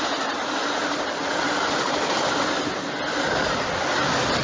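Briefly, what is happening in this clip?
Metra bi-level commuter cars rolling past close by, with a steady rumble and rattle of steel wheels on rail.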